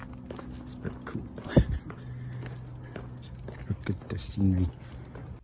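A bicycle being ridden on a paved trail, with clicking and rattling from the bike over a steady hum and a sharp knock about one and a half seconds in. A short vocal sound comes near the end, and the sound drops almost to silence just before the end.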